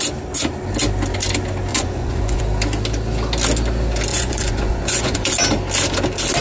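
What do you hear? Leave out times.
Ratchet wrench with a deep socket clicking in short irregular runs as a nut is worked loose, with metal tool clinks.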